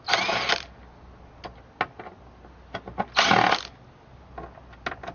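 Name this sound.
cordless drill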